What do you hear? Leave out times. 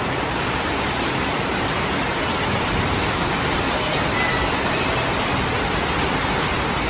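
Heavy rain falling steadily on a paved street and trees: an even, unbroken hiss of downpour.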